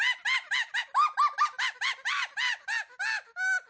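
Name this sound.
squeaky calls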